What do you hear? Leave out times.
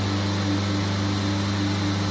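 Belt grinder running with a steady electric-motor hum while a steel sabre blade is ground on it to cut the edge bevel.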